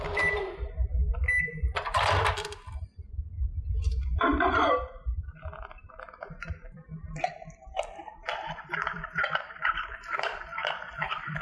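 Microwave oven humming, with two short beeps early on and a clunk a couple of seconds in, likely the door opening. From about eight seconds on, a spoon rapidly clinks and scrapes in a bowl, stirring melted white chocolate chips into heavy cream.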